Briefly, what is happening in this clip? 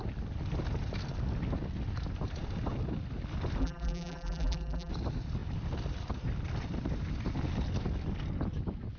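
Wind buffeting the camera microphone on a mountain bike riding fast down a dirt trail, with constant rattling and clicks from the bike and tyres over the bumps.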